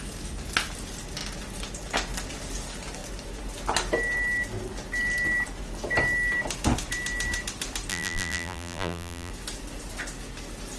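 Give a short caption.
Mackerel fillet frying in oil in a pan: a steady sizzle with scattered spits and pops.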